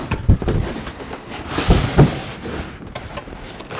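Cardboard retail box handled and opened on a table: a few knocks and thumps, the loudest pair about two seconds in, with cardboard sliding and scraping as the lid comes off the foam tray.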